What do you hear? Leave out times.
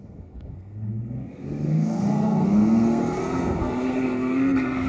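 Short-wheelbase Toyota Land Cruiser 70-series engine revving hard as it charges up a sand dune.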